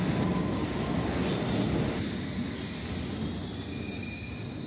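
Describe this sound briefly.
A London Underground train moving along the platform, with a loud, heavy rumble.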